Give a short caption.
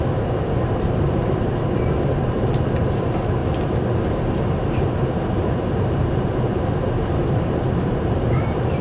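Steady running noise inside a Tokyu Oimachi Line commuter train car under way: a low rumble from the wheels on the rails, with a few faint clicks now and then.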